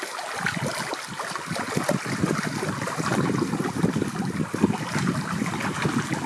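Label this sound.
waves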